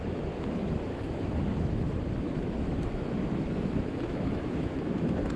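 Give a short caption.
Strong wind from the approaching tropical storm Pabuk blowing across the microphone, a loud continuous rush of noise, with sea surf beneath it.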